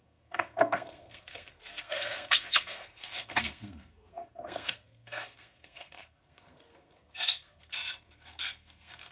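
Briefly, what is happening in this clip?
Kitchen knife cutting and picking at packing tape on a polystyrene foam box, with fingers scraping the foam: irregular sharp clicks and scrapes.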